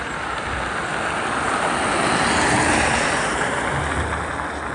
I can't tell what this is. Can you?
Sound effects > Vehicles
car sunny 03
engine, car, vehicle